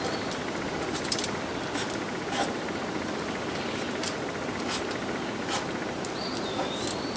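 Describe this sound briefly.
Felt-tip marker drawing on dried painted bowtie pasta and cardstock.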